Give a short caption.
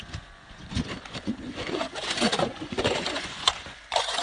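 Cordless drill spinning an ice auger.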